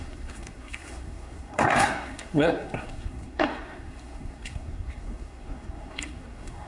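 Hands tearing a whole roast chicken apart, with two loud tearing bursts about two and three and a half seconds in. Between them comes a short, low vocal grunt.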